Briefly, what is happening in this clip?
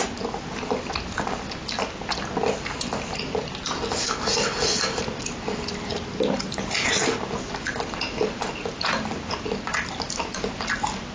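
Close-miked eating of spicy seblak noodles: wet chewing and slurping, with a metal fork clinking and scraping against a glass bowl.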